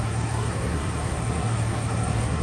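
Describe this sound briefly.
Mobile car-shell baler's hydraulic power unit running steadily.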